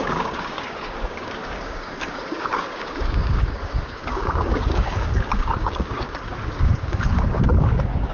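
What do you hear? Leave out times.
Water splashing and lapping around a kayak on a river.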